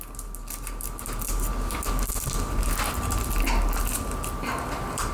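Plastic shrink wrap around a fossil dig brick crinkling and crackling in irregular small clicks as fingers pick at its edge to peel it off.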